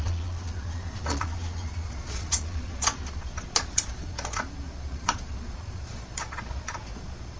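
Irregular light clicks and taps of hand tools and small parts being worked on a chainsaw at a workbench, about a dozen in all, over a steady low hum.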